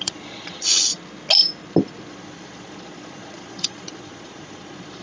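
Crown cap being prised off a glass beer bottle with an opener: a short hiss of escaping gas about half a second in, then a sharp metallic click with a brief ring as the cap comes free, followed by a dull knock.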